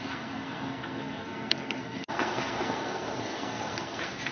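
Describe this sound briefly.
Outdoor waterside ambience.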